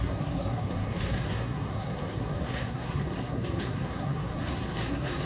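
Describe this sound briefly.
Steady low hum of an idling bus engine.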